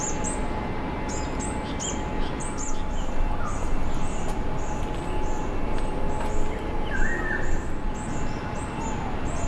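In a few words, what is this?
bird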